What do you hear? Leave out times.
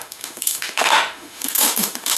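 Plastic bag of ironing beads being handled and crinkled: irregular rustling.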